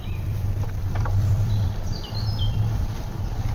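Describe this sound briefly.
Small songbirds singing in the trees and hedges, with short chirps and a couple of fast trills, heard over a steady low rumble from riding a bicycle along a paved path.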